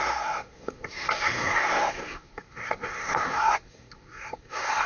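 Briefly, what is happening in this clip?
Repeated rasping strokes, each starting with a sharp click.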